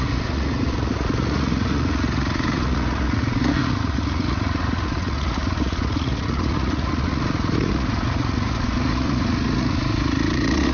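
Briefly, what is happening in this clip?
Enduro motorcycle engine running, its revs rising and falling unevenly, with occasional knocks and rattles.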